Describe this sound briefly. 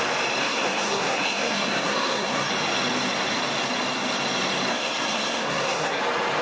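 Metal lathe turning a 4140 steel shaft, the tool taking a cut as the spindle runs.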